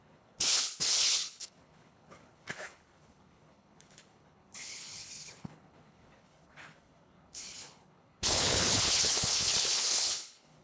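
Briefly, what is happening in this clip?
Compressed air hissing in bursts from a bagged car's Ezair-managed air ride suspension.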